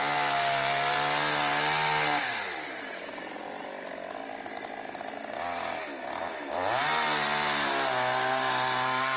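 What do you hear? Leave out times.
Ogawa two-stroke petrol chainsaw revved to full throttle and cutting through a fallen tree trunk, its pitch wavering and dipping as the chain loads up in the wood.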